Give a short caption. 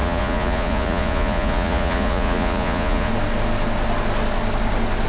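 Aquarium equipment running: a steady hum with a constant hiss, unchanging throughout.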